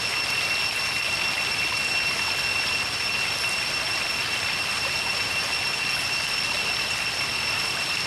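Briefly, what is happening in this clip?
Shallow forest stream running, a steady rush of water, with a thin, steady high-pitched whine held throughout.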